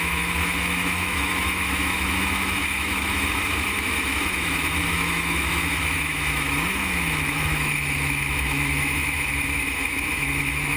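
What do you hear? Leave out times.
Formule Renault single-seater's engine at racing speed, heard onboard: its pitch climbs steadily under acceleration and drops suddenly at several gear changes, with loud wind and road noise over it.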